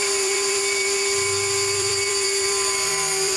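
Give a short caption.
Water-cooled spindle of a stone-engraving CNC router running with a steady high whine as the cutter engraves a stone plate.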